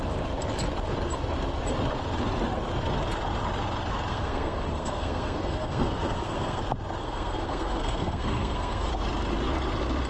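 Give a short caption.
Motorcycle ridden along a gravel road.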